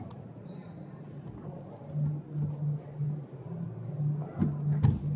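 Sharp clicks and knocks from hands handling a fridge-freezer's door and freezer drawer, two of them close together about four and a half seconds in, over a steady low hum that pulses on and off.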